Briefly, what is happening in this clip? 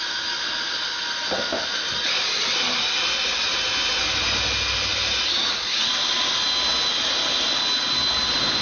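Electric drill with a paddle mixer running steadily, stirring watered-down paint in a bucket; the motor's whine shifts in pitch a couple of times.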